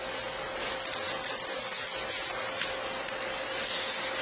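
Craft knife scoring veneer, a light scratching with small ticks as the blade is drawn along the edge of the taped veneer figure and through masking tape; the scratching grows louder near the end.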